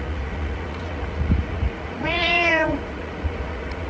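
Orange-and-white tabby cat meowing at its owner to wake them up. One drawn-out meow comes about two seconds in, rising slightly then falling, after the end of an earlier one, with a brief soft thump just before it.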